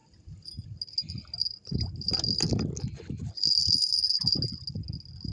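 Crickets chirping steadily in a high, continuous trill, loudest about four seconds in. Low rumbling and knocking noises come and go underneath, strongest about two to three seconds in.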